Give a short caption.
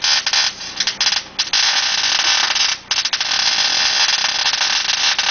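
Arc welding on a steel battery-rack frame.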